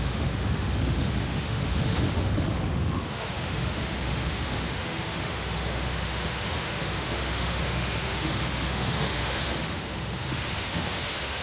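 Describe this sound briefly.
Track ballast regulator running along the line as it grades and spreads the ballast.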